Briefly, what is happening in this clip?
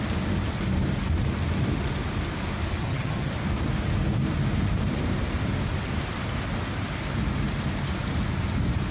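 Steady rain falling during a thunderstorm, with low rumbles of thunder swelling and fading several times.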